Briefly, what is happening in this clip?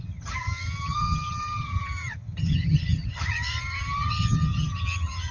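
Wind buffeting the microphone.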